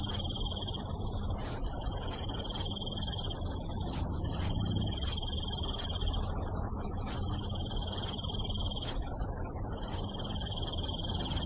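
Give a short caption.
Crickets chirping at night.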